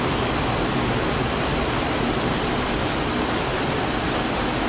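Steady, even hiss of room background noise.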